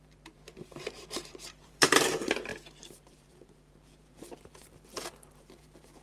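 A small cardboard box being opened and its paper packing handled: light clicks and scrapes of cardboard, with a louder rustle or tear of paper about one and a half seconds in and a couple of softer rustles later.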